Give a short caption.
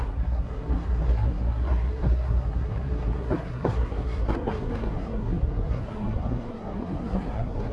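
Šargan 8 narrow-gauge heritage train running, heard from an open carriage window: a steady heavy rumble from the wheels and carriages.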